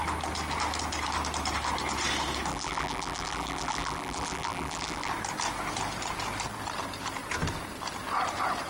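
Horses' hooves clip-clopping at a trot on an asphalt road, a quick, irregular patter of hoof strikes from more than one horse.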